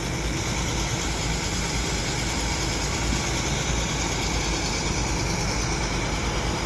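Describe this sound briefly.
Heavy construction machine's engine running steadily.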